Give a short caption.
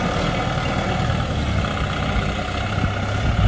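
Kubota M6040 tractor's four-cylinder diesel engine running under load through the field.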